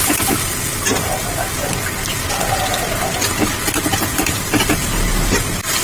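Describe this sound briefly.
Chopped vegetables sizzling in a hot wok while being stirred with a wooden spatula.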